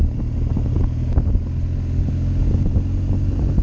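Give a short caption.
BMW R1200GS flat-twin (boxer) engine running under way on a winding mountain road, its pitch rising and falling with the throttle through the bends. Wind rushes and buffets on the helmet-mounted microphone, with occasional knocks.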